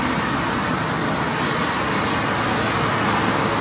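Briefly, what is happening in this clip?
Jet noise from a business jet's twin rear-mounted turbofans as it lands: a steady rushing sound with a faint constant whine.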